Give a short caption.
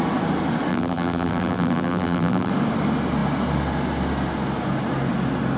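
CrossCountry Class 220 Voyager diesel multiple unit departing, its underfloor Cummins diesel engines running under power as the train pulls away.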